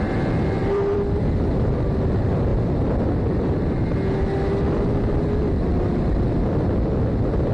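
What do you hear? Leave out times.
Sport motorcycle riding at road speed, its engine pitch rising several times as it pulls through the gears, under a heavy, steady rush of wind on the microphone.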